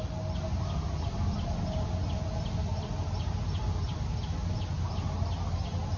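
Outdoor ambience: a steady low rumble under a short high chirp that repeats evenly about three times a second, with faint wavering tones in the middle range.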